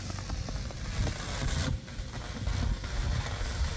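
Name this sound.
firework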